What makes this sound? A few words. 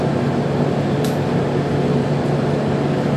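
fan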